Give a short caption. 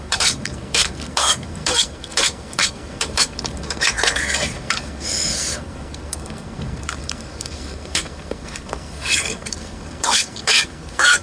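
Metal fork scraping and clinking against a small metal pot in many quick, sharp taps with a few longer scrapes, gathering the last of the noodles and sauce from the nearly empty pot.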